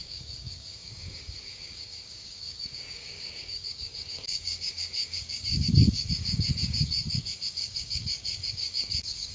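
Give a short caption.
Insects singing in the grass.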